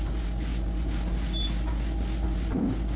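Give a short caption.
Soft rubbing sweeps of a long-handled roller spreading floor finish over hardwood, over a steady low hum.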